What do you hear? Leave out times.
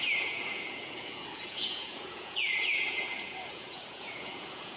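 A bird calling.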